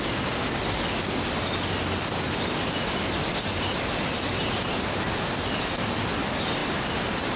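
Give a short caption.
A sneaker burning in an open fire: a steady rush of flame with a few faint crackles and pops.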